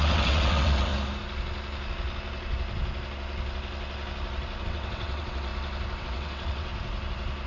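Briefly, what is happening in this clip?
Fiat 980 tractor's diesel engine running and revving, its pitch rising a couple of times.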